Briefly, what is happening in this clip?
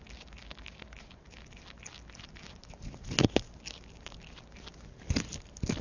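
Two prairie dogs gnawing kernels off a cob of white corn: a faint, steady patter of small crunching bites.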